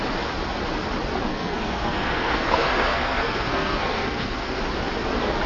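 Sea waves rolling in as a steady wash of surf, with one wave swelling louder and breaking about halfway through.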